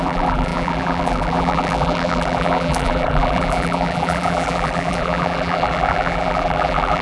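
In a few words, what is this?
ferry engine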